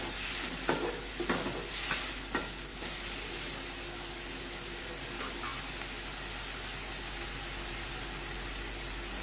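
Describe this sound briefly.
Onions, tomato and green chillies frying in oil in a metal kadai, being sautéed until the raw smell of the ginger-garlic paste cooks off.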